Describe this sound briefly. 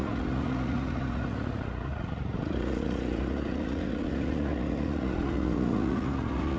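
Husqvarna FE350 single-cylinder four-stroke dirt bike engine being ridden, its pitch rising and falling again and again as the throttle is opened and closed.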